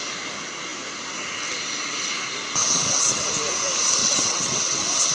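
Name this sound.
aircraft engine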